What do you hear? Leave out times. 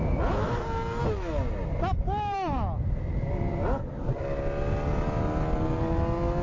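BMW S1000's inline-four engine accelerating hard through the gears.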